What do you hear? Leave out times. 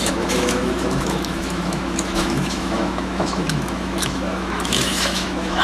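Close-up eating sounds of a person biting and chewing a slice of thin-crust pepperoni pizza.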